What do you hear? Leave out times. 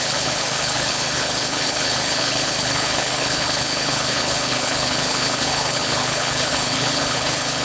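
Portable two-post bandsaw mill running, its engine driving the band blade as it cuts lengthwise through a log.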